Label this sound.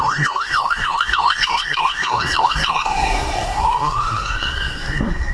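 siren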